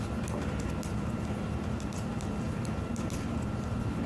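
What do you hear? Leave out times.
Knitting needles clicking faintly and irregularly as a row of stitches is worked quickly, over a low steady hum.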